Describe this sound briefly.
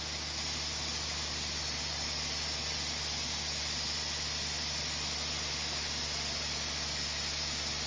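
Large band sawmill running with a steady, unchanging machine drone at one even pitch and level.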